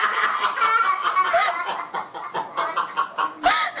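A man and a small child laughing together in quick, repeated peals.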